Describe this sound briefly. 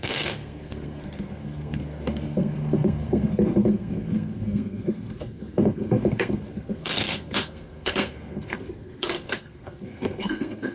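Scattered small clicks and knocks of a hex driver and hard plastic RC car chassis parts being worked and pulled apart on a wooden table.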